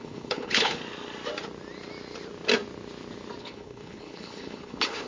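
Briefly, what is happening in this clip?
Soft clicks and small knocks from operating a Philips CDR-770 CD recorder: buttons pressed, the disc tray opening and a CD being handled.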